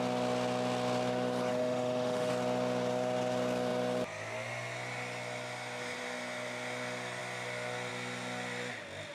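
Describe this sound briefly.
Gas backpack leaf blower running steadily at high throttle.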